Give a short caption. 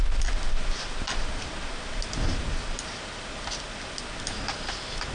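Computer mouse clicking now and then as Excel's Solver dialog and worksheet tabs are worked, with a few soft low thuds in between.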